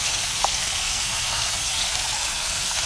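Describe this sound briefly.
Water splashing steadily as it falls in several thin streams over a rock ledge into a shallow pool of a stone water feature: a small man-made waterfall.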